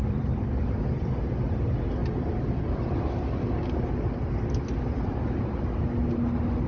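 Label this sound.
vehicle engine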